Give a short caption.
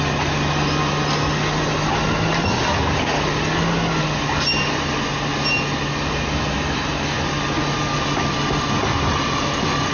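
Garbage truck's diesel engine running steadily and speeding up briefly several times, with repeated sharp clanks and knocks as heavy carts are dumped and packed.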